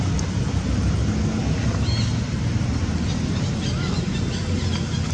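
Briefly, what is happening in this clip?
Outdoor ambience.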